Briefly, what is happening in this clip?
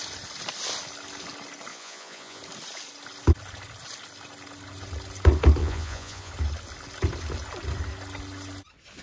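Spring water trickling and pouring from a tank's spigot, with a few knocks as a submersible pump and its hose are handled.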